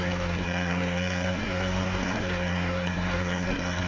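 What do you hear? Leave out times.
Car engine idling steadily and loud, close by, with no revving.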